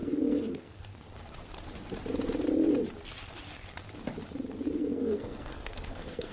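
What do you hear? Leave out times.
Domestic pigeons cooing.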